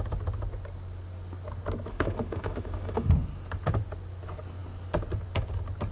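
Computer keyboard keys clicking as a router command is typed, in scattered keystrokes and short quick runs, over a steady low hum.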